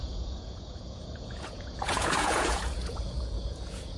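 One water splash about two seconds in, lasting under a second, as a hooked skygazer is played at the surface beside the float tube, over a steady chirring of crickets.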